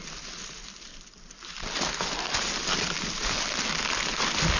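Crackling, crinkling rustle of forest-floor litter, leaves and twigs being disturbed close to the microphone, growing busier from about a second in.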